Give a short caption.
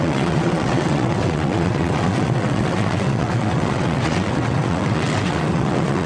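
Steam train hauled by the Prussian T11 tank locomotive Hannover crossing a steel truss bridge: a steady, loud rumble of the train running over the bridge.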